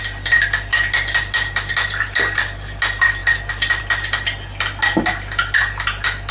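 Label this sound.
spoon and cup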